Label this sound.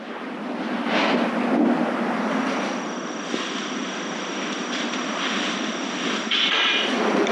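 room noise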